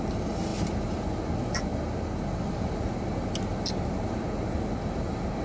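Steady low rumble inside a parked car's cabin, with a few faint clicks.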